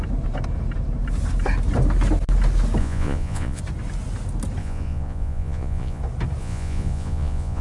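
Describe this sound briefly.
A car driving, with a steady low rumble of engine, road and wind, and many scattered sharp ticks and taps.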